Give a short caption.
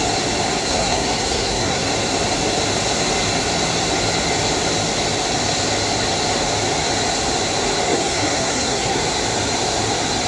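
Airbus A340-300's four CFM56 turbofans at taxi power: a steady jet hiss with a high whine.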